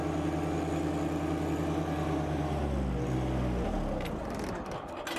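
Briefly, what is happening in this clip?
John Deere 1025R compact tractor's three-cylinder diesel engine running steadily under throttle.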